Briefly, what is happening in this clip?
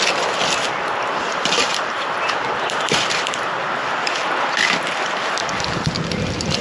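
Campfire crackling: irregular sharp pops and snaps over a steady hiss.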